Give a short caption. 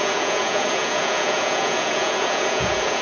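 Small propane torch burning with a steady hiss.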